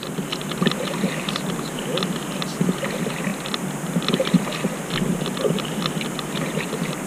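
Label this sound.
water lapping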